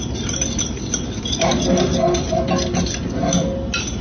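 A whisk clicking and scraping quickly against a small glass mixing bowl, beating together a thin oil-and-lime-juice marinade.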